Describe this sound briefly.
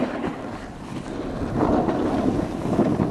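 Wind rushing and buffeting over the camera microphone as the rider slides downhill, mixed with the scrape of snow under the rider.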